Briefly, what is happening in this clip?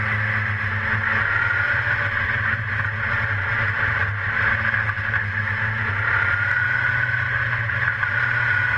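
Dirt-track race car's engine running loud and steady, heard from inside the open cockpit.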